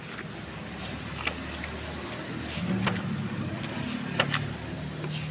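Pages of a spiral-bound sketchbook being turned by hand, several short papery flicks and flaps spread through, over a steady low background hum.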